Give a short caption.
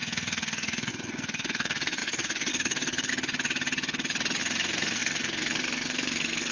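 Motor of a rabeta long-tail river canoe running steadily under way, a constant loud drone.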